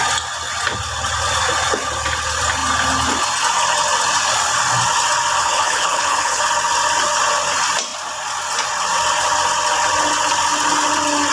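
Diesel engine of a Yanmar mini excavator running steadily as the machine digs. Its low drone drops away about three seconds in.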